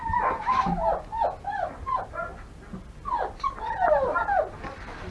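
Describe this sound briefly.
Five-week-old longhaired German Shepherd puppies whining and whimpering in three bouts of high, wavering cries, with short pauses between.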